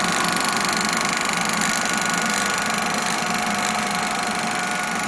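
Old Marín portable film projector running: its film-advance mechanism makes a steady, rapid mechanical clatter over a whirr, growing slightly fainter toward the end.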